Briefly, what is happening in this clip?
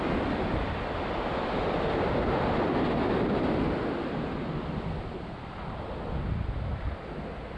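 Sea waves breaking on the shore.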